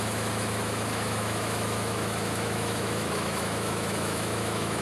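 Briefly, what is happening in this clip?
Esteban 9-in-1 multi-purpose chopper/shredder running steadily under load, shredding green plant material: a constant loud machine hum with a grinding hiss over it.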